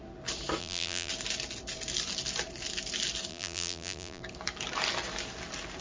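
Small plastic bags of diamond painting drills crinkling and rustling as they are handled and sorted, a dense crackle that starts about half a second in and stops just before the end.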